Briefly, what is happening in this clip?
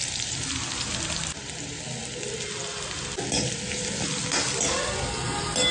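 Food frying in oil in a metal wok, with a steady sizzle as chopped garlic, ginger and vegetables cook. A metal spoon clinks and scrapes against the wok in quick runs of knocks.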